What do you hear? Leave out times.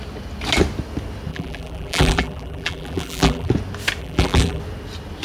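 A Thule Tepui rooftop tent and its travel cover being handled on a trailer.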